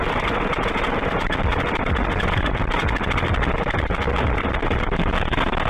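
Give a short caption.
Steady road noise inside a moving car picked up by a dashcam microphone: tyre and engine sound on a slushy road, an even hiss and rumble.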